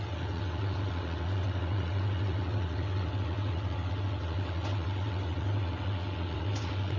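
A pan of fish broth boiling hard on a stove: a steady low rumble with fine bubbling on top.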